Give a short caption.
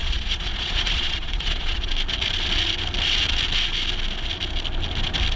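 Wind rumbling on a microphone mounted outside a moving 1956 Mercedes-Benz 300 SL, with the car's straight-six engine heard faintly. The engine note climbs slowly a few times as the car accelerates.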